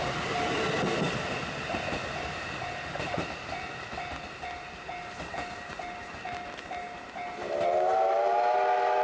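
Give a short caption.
Coaches of a steam-hauled passenger train rumbling and clacking past, fading as the train pulls away.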